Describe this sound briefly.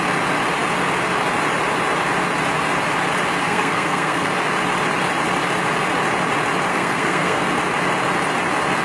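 Fire truck's engine running steadily, a dense hum with hiss.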